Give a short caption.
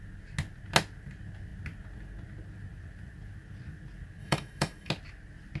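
Sharp plastic clicks and snaps from hands handling the body of a Cfly Faith (Eachine EX4) folding mini drone: a few isolated clicks.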